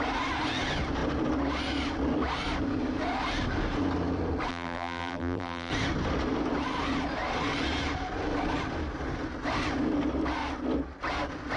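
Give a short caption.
Arrma Infraction 6S RC truck running hard on asphalt, its brushless motor and drivetrain whining over rough tyre and road noise, picked up by a camera mounted on the truck.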